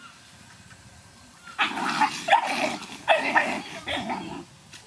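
Dogs snarling and growling at each other in a brief scuffle, starting about one and a half seconds in and lasting about three seconds.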